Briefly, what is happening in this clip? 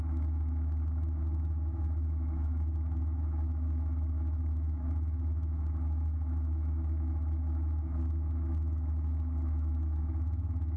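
Fishing boat's engine running steadily at idle: a constant deep hum with a steady stack of tones above it.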